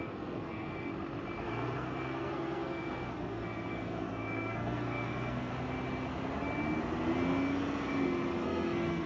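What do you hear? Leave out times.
Diesel engine of a terminal tractor (yard shunter) running as it manoeuvres.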